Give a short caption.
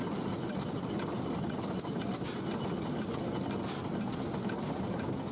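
1924 National 7 hp petrol/paraffin stationary engine, a horizontal single-cylinder with a large flywheel, running steadily with light clicking on top.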